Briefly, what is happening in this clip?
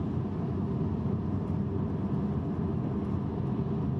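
Steady road and tyre noise of a car cruising at motorway speed on wet asphalt, heard from inside the cabin as a deep, even rumble.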